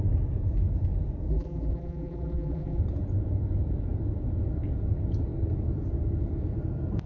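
Steady low rumble of a Hyundai car's engine and tyres heard from inside the cabin while driving. Near the end it drops suddenly to a much quieter cabin hum.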